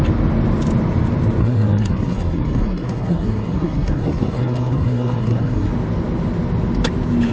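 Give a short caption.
A car driving: steady low road and engine rumble.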